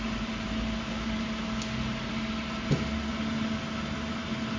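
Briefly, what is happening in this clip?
Indotherm 500 shortwave diathermy unit switched on and running: a steady electrical hum with a higher thin whine over it, and the whir of its cooling fan. A few light clicks now and then.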